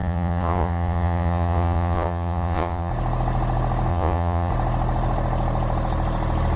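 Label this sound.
tractor engine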